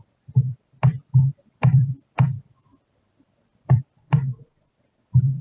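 Pen or stylus clicking against a tablet while writing by hand: about eight short, sharp clicks at an uneven pace, with a pause of over a second in the middle.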